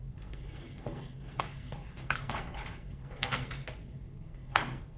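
Protective paper cover being peeled off the sticky adhesive of a diamond painting canvas: faint crinkling with a few sharp crackles and ticks, the sharpest near the end.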